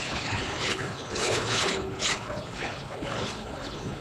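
Body filler being spread with a hand spreader: the blade scrapes and smears the paste over sheet metal in several irregular rasping strokes, with a sharp knock at the very start.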